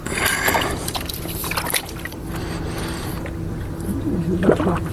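A fish being landed in shallow water at the bank: faint splashing and handling noise as the landing net goes in, with two sharp clicks about two seconds apart.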